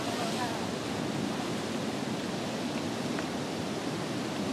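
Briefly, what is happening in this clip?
Ocean surf breaking on a rocky shore, a steady wash of noise, with some wind on the microphone.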